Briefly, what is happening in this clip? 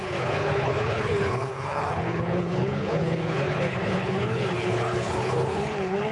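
Several autocross race car engines revving hard as the pack races past on a dirt track, their pitch climbing and dropping with each gear change and throttle lift, with more than one engine heard at once.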